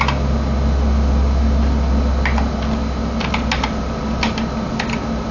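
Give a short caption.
Typing on a computer keyboard: irregular key clicks in short runs with pauses, over a steady low hum.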